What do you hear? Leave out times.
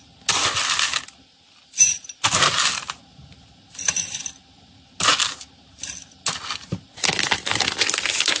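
Dry cat kibble being scooped and poured, the small hard pellets rattling and clinking against a clear bowl, a plastic storage box and a clear zip bag. The pours come in stop-start bursts, with plastic bag crinkling and handling clicks between them.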